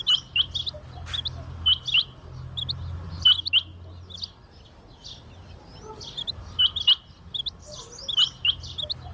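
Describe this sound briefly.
Rain quail calling: short, sharp, high notes, often in pairs, repeated in quick runs with brief pauses between them. A faint low hum comes and goes underneath.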